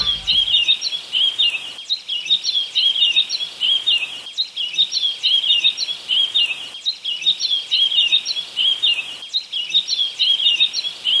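Small birds chirping in quick high twitters, a short ambience loop that repeats about every two and a half seconds and cuts off suddenly near the end.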